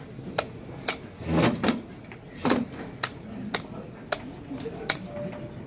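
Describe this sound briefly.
Rapid, irregular sharp clicks of wooden chess pieces being set down and chess clock buttons being pressed in fast blitz play, dozens of them, over a low murmur of voices in a hall.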